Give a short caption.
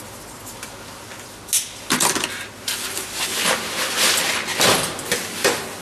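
Rummaging through a fabric shoulder bag: rustling of the bag and papers, with a few sharp clicks and knocks as items are handled and a book is taken out.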